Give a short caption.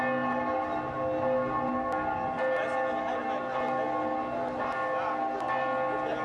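Several church bells of Florence Cathedral's bell tower ringing together in a continuous peal.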